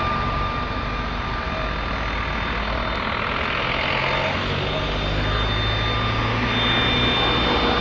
Pedestrian crossing, Szczecin, Poland - Pedestrian crossing, Szczecn, Poland
A pedestrian crossing.
22 September 2010, 18:16